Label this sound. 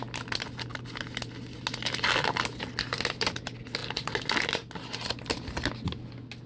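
card pack wrapper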